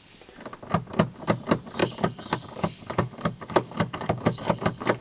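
Rapid, even ticking at about four to five ticks a second, starting about a second in.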